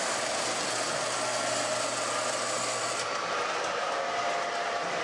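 O-gauge model trains running on the layout: a steady mechanical whir of small electric motors and wheels rolling on the track.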